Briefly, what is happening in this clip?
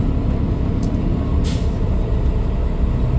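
Inside a moving 2012 New Flyer D40LFR diesel bus: the Cummins ISL9 engine and driveline run steadily under a low rumble of road noise.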